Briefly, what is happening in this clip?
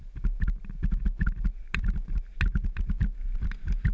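Downhill mountain bike running over a rough dirt trail, heard from a helmet-mounted camera: a continuous rumble of wind buffeting the microphone and tyres on dirt, with frequent sharp clatters of chain and frame over bumps.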